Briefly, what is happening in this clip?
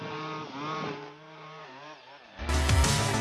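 Gas string trimmer engine running and revving up and down as it cuts thick grass, its pitch rising and falling with the throttle.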